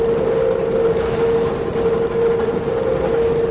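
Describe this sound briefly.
Nanbu Jūkan Railway Kiha 10 rail bus running along the track, a steady diesel drone and whine over the rumble of the ride.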